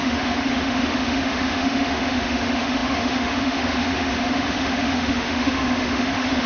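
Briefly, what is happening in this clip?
Loud, steady mechanical hum with a strong low drone and a fainter higher tone, like a running motor or fan.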